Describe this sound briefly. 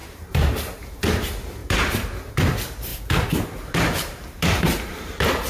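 Footsteps climbing bare wooden stairs.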